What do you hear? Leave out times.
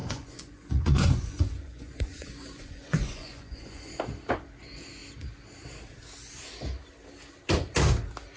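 Sharp thuds and knocks inside a camper trailer, four of them loud and several lighter, over a faint steady hum.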